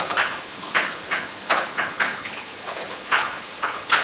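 Chalk writing on a chalkboard: short irregular taps and scratches, roughly three a second, as the letters and symbols are written.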